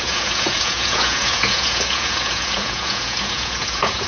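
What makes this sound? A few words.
frying onion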